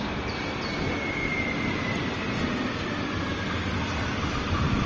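Appenzeller Bahnen electric multiple-unit train arriving and slowing into the station: a low rolling rumble with a thin high whine that falls steadily in pitch as it slows.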